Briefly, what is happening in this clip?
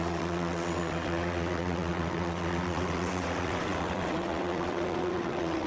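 Road traffic: the engines of trucks, buses and cars run steadily.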